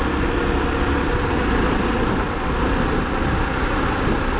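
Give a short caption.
Honda XRE300 single-cylinder motorcycle engine running under way in traffic, its pitch drifting up and down a little with speed. A steady low rumble of wind and road noise runs underneath.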